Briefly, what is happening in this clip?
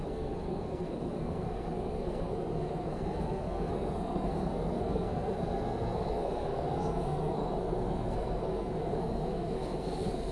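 Doha Metro train running at speed through a tunnel, heard from inside the front car: a steady rumble of wheels on rails and running gear, with a faint steady high whine above it.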